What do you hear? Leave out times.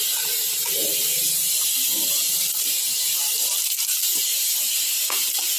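Steady hiss with a few sharp clicks and soft handling noises as slices of raw beef are laid into a metal pot.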